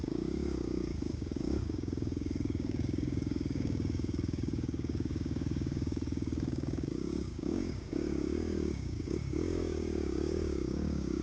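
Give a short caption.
Off-road dirt bike engine close to the microphone, its note rising and falling as the throttle is opened and closed again and again on a rough forest trail.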